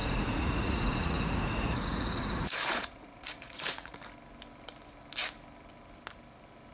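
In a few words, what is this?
bandage wrapper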